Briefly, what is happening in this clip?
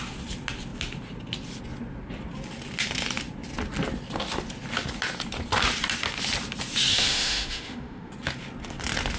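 Paper rustling and crinkling as a folded operating manual and inspection paperwork are handled and unfolded, with scattered crackles and light taps.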